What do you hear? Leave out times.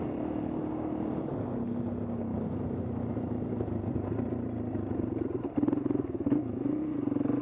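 Dual-sport motorcycle engine running on and off the throttle, its pitch rising and falling steadily.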